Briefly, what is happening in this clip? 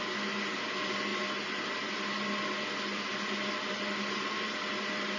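Steady machine hum with hiss, several fixed tones over an even noise, one low tone pulsing gently; it does not change at all.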